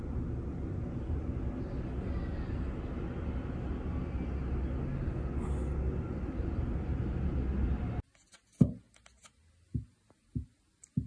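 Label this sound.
cat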